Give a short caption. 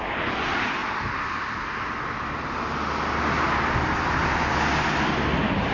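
Road traffic: several cars passing one after another, their tyre noise swelling and fading.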